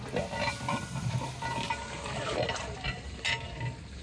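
A long metal ladle stirring and scraping around inside a large metal cooking pot (deg) of hot, steaming korma liquid, with irregular clinks and knocks against the pot's sides. The loudest knock comes about two and a half seconds in, and another about a second later.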